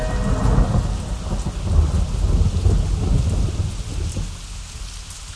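Rain falling with low, rolling thunder, the rumble swelling about one and a half seconds in and then fading away.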